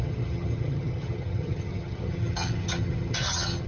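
Eating and utensil noises from a fork in a tray of black bean noodles (jjajangmyeon): two short noisy scrapes or slurps about two and a half seconds in, then a longer one of about half a second near the end, over a steady low hum.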